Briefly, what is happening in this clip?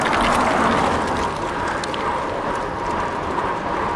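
Steady rushing noise of a bicycle being ridden on a road: tyre and road noise mixed with wind over the action camera's microphone on a windy day.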